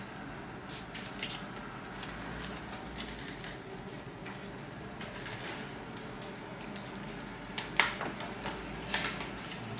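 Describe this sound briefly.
Room noise with scattered small clicks and knocks.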